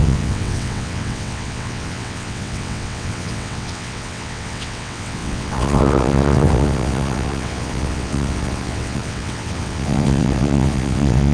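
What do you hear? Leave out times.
Thunder rumbling over steady rain.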